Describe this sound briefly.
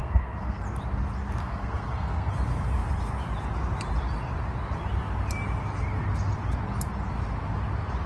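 Wind rumbling on the microphone, with faint birdsong chirping in the background a few times.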